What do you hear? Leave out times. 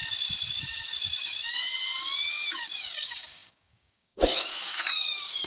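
Electric drill with a size-6 bit drilling out a bolt broken off inside a threaded hole in an engine block, run gently in three bursts with short pauses. Its whine rises and falls in pitch as the trigger is eased.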